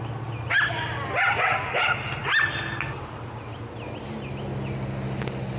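A dog barking: five sharp barks in quick succession in the first half, over a steady low hum.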